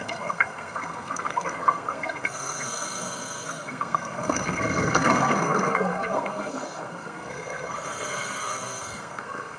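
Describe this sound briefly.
A scuba diver's regulator underwater: a short hiss on each inhalation.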